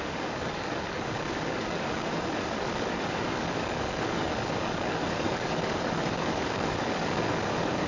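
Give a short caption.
Steady rain falling: a continuous, even hiss with no single drops or breaks standing out.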